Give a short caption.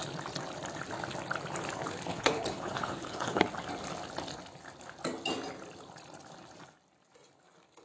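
Chicken pieces in their onion sauce stirred in a stainless steel pot: wet sloshing and bubbling of the liquid, with a few sharp knocks of a utensil against the pot.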